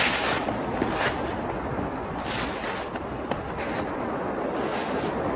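Steady rushing wind noise on a handheld camera's microphone outdoors, with a few brief louder swells and small clicks.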